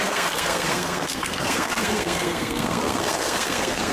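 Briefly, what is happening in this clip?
Water lapping and splashing.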